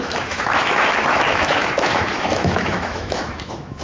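Audience applauding, starting at once, strongest over the first two seconds and fading away toward the end.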